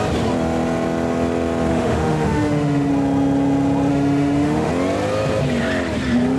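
Supercharged 1995 Ford Thunderbird doing a burnout: the engine is held at high revs while the rear tyres spin and screech. The revs sag about five seconds in, pick up again and drop away near the end.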